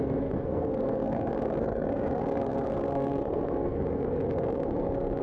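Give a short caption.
Motorcycle engine running at road speed.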